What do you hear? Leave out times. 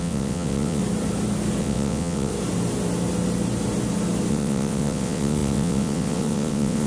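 Kidder 886 Centraflex flexographic printing press running: a loud, steady mechanical hum with a constant low drone and fainter steady whines above it.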